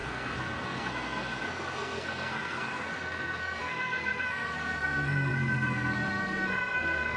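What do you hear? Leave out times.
German two-tone emergency vehicle siren, alternating steadily between two pitches and growing louder as a German Red Cross ambulance approaches, over the rumble of street traffic.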